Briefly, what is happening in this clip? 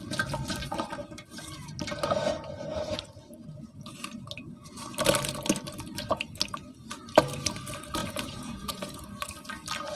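Dried pure cement pieces being crumbled and squeezed by hand in water in a metal basin.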